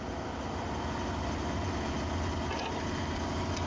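An engine running with a steady low hum that grows gradually louder, with a faint short metallic click near the end.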